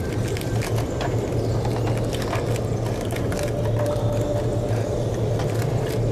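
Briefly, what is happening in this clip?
Kudelski reel-to-reel tape recorder being handled: scattered clicks and knocks from its controls and reels over a steady low hum.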